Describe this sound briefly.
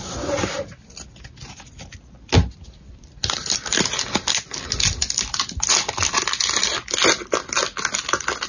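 Foil Pokémon booster pack being torn open and its wrapper crinkled.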